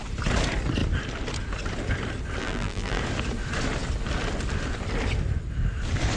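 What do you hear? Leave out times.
Wind buffeting the microphone on a mountain bike riding fast down a dirt forest trail, a steady low rumble, with tyre noise and frequent knocks and rattles from the bike over bumps.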